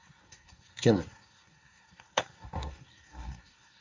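A man's voice says a single word about a second in. A sharp click follows, then a few short low sounds.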